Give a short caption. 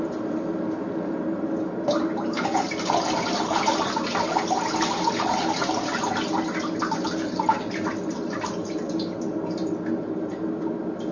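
Kitchen tap running into the sink while a pot is rinsed under it.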